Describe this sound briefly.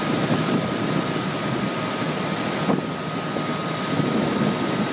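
A river boat's engine running steadily under a loud wash of noise, with a steady high whine in the mix.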